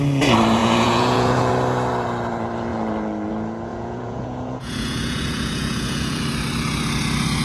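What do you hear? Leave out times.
Volkswagen Golf Mk6 1.6 TDI four-cylinder turbodiesel with a straight-piped exhaust being revved, its pitch rising and falling over and over.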